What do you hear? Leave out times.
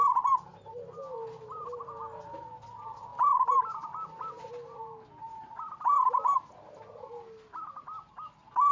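A local zebra dove (perkutut) singing actively.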